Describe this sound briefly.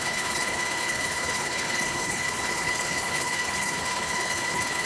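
Steady helicopter noise heard from aboard: an even rushing din with several constant whining tones over it, unchanging throughout.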